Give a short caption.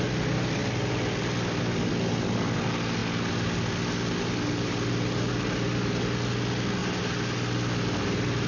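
Avro Lancaster's Rolls-Royce Merlin V12 piston engines running steadily on a ground engine test, propellers turning.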